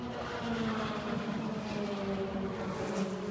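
A race car going past at speed down the straight, its engine running loud and steady with a note that falls slowly as it goes by.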